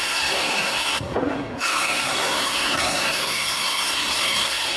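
A power tool's electric motor whines in two long runs, stopping briefly with a knock a little after a second in, its pitch sagging under load.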